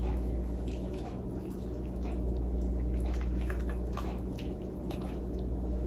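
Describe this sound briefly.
A spoon stirring thick, creamy spinach dip in a glass bowl: faint wet squelches and small irregular clicks as it is folded through.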